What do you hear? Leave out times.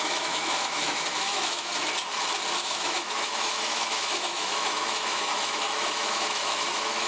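Countertop blender running steadily, grinding ice cubes into a milk and ice-cream protein shake in its glass jar.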